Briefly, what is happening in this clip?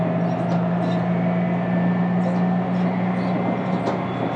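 Running sound inside a JR Kyushu 811 series 100-subseries motor car between stations, with the steady hum of its thyristor phase-controlled traction equipment and motors.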